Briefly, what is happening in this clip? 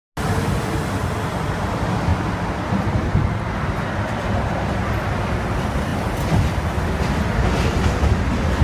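New York City subway R42 cars running on an elevated steel line.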